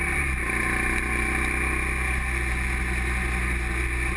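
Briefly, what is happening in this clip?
Motorcycle engine running steadily at cruising speed on the open road, with wind rushing past the camera.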